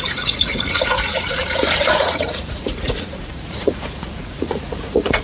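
Milk poured from a glass bottle into a pan for about three seconds, followed by a few light clinks and knocks of kitchenware.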